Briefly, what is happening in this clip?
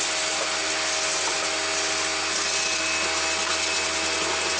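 Wet sandpaper rubbed by hand over primer on a metal trunk lid, a rapid scratchy rubbing.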